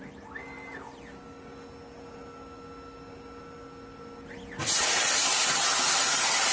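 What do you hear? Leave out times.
CNC air plasma torch cutting 1 mm sheet metal at 17 amps.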